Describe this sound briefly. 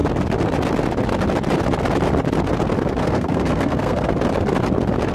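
Steady rush of wind on the microphone over the running of a bass boat's outboard motor as the boat travels at speed.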